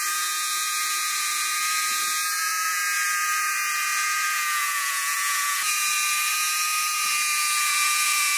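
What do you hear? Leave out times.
Electric angle grinder running a fine-grit sandpaper disc on a backing pad over a steel knife blade: a steady high motor whine whose pitch wavers slightly.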